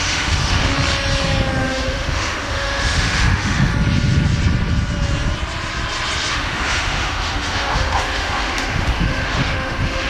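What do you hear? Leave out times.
Small model jet turbine engine of a radio-controlled jet whining steadily in flight, its pitch shifting slightly as it passes.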